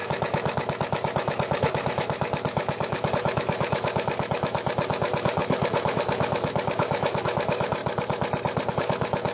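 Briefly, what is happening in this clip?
1937 Lister D single-cylinder stationary engine running steadily, with a rapid, even beat of firing strokes.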